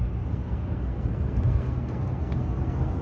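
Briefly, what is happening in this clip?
Steady low background rumble with a faint low hum and no distinct event.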